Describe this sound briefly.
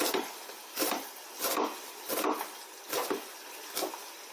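Chef's knife chopping Italian parsley on a plastic cutting board: about eight separate, unhurried knife strokes knocking against the board.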